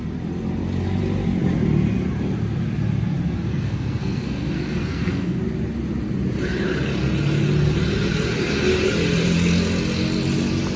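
An engine running, its pitch drifting up and down as it revs.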